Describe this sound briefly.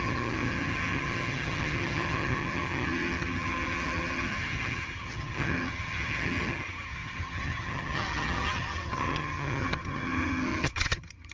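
Motocross bike engine racing on a dirt track, revving up and falling back over and over as the rider works the throttle and gears, with wind noise and sharp knocks from the rough ground.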